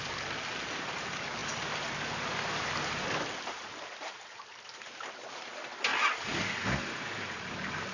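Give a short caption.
Four-wheel-drive engine running under load as the vehicle crawls through a muddy boghole, with a few sharp knocks along the way.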